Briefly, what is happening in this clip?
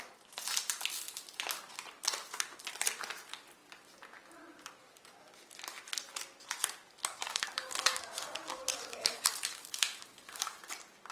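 Plastic cracker-pack wrapper crinkling and rustling as hands tear it open and unwrap the pack.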